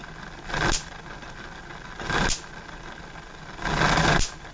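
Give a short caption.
Homemade Wimshurst electrostatic machine throwing sparks across its ball-electrode gap.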